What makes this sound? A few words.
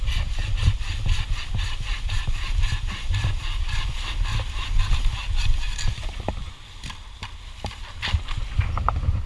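hand saw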